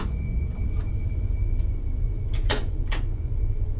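Steady low rumble of a phone being handled while filming, with a knock at the start and two sharp clicks about two and a half and three seconds in as a closet door is opened. A faint steady high whine runs underneath.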